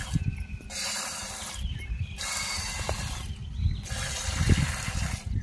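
A goat being hand-milked: a rapid run of milk squirts hitting a steel pot, with a hiss that comes and goes.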